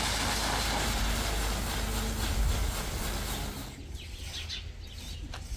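A steady rushing rumble that fades away about three and a half seconds in, leaving a quieter background with a few faint bird chirps.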